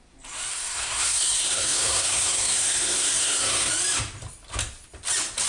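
A cordless drill runs a hole saw through drywall. Its whine falls steadily in pitch as the saw cuts, then stops, and a few short spurts of the drill follow near the end.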